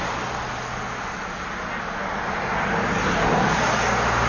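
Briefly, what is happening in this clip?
A motor vehicle's engine running with a steady low hum, under a constant outdoor hiss of road and air noise.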